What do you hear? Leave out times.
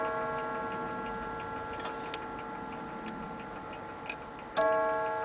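German HAS striking mantel clock sounding the hour: ten slow strikes, a little unevenly spaced, each ring dying away, with the movement ticking underneath.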